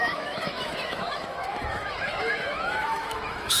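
Schoolchildren's voices in a playground: many overlapping high-pitched calls and chatter at play. A man starts speaking at the very end.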